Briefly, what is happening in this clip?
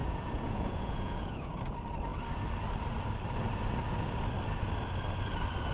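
Wind buffeting the microphone of a camera riding on a moving motorbike, a steady low rush, with the bike's engine whine faintly under it.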